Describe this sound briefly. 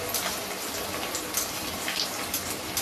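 Semolina-and-potato balls deep-frying in hot refined oil in an iron kadhai.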